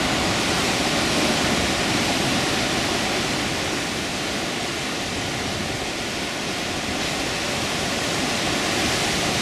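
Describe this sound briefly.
Ocean surf breaking against jagged black lava rock: a steady rushing wash that swells and ebbs as each set of waves comes in.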